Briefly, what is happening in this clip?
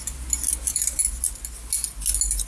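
Double-pointed knitting needles clicking and clinking against each other as a glove in progress is handled and pulled onto the hand, with a low rumble of handling.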